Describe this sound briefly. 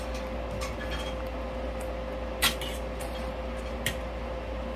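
Scattered soft clicks and small crackles of a baby gumming and sucking on a puffed rice teething cracker.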